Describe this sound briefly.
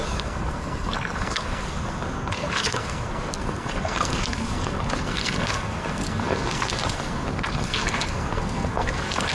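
Kayak paddle strokes: the blades dip in and water splashes and drips off them in irregular little bursts, over a steady low rumble.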